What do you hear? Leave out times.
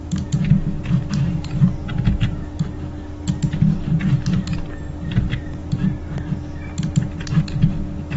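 Computer keyboard keystrokes and mouse clicks at an irregular pace, over a steady low electrical hum.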